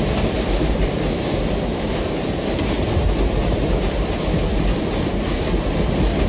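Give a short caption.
Storm wind of about 50 knots blowing over a sailboat, heard from inside its cabin: a steady deep rumble that swells a little with the gusts, with a few faint knocks.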